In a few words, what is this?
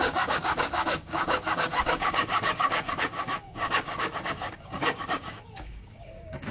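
hand saw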